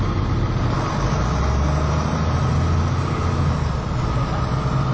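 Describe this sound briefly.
MAN 18.220LF single-deck bus under way, heard from a seat inside: its diesel engine running with drivetrain and road noise.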